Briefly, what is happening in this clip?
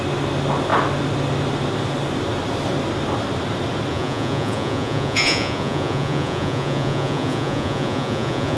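Coffee shop room tone: a steady hum and hiss with two light clinks.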